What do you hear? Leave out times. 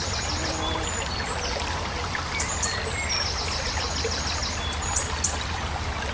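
Water pouring and splashing steadily over plastic toy vehicles on wet ground.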